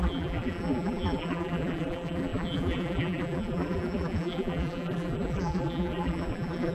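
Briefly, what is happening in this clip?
Steady low rumbling outdoor noise.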